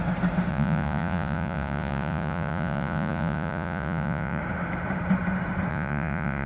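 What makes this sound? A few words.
diesel locomotive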